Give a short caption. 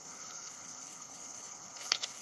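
Steady high-pitched insect chorus buzzing in the woods.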